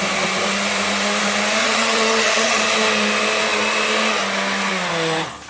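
Blender running at maximum power, puréeing hot cooked cauliflower with butter and cream in its jar. The motor's steady hum drops in pitch and stops near the end as it is switched off.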